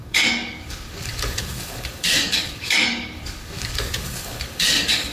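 A series of about five sharp, hard clacks at uneven intervals, each dying away quickly. The loudest comes near the end.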